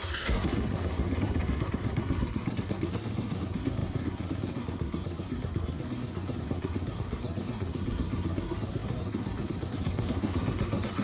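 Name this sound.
motorcycle engine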